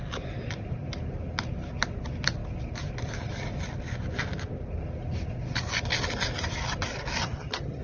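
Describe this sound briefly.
Pencil scraping through fine sand on a paper plate: a soft, continuous scratching and rubbing dotted with many small ticks.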